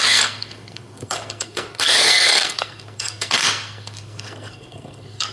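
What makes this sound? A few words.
power drill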